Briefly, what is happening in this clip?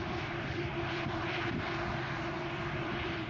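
Claas Medion 340 combine harvester running under load while cutting wheat: a steady mechanical drone with a constant mid-pitched hum and an even hiss from the working machine.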